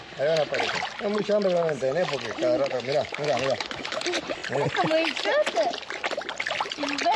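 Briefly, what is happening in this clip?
Many carp splashing and churning at the water surface of a concrete tank as they snatch bread thrown onto the water, with voices talking over it.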